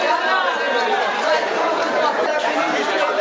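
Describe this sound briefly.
Many people talking at once: the steady, overlapping chatter of buyers and sellers in a crowded covered fish market, echoing a little in the hall.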